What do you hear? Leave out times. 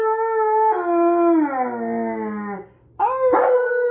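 Alaskan malamute howling: three long, drawn-out howls, the first the longest, each sliding down in pitch as it fades.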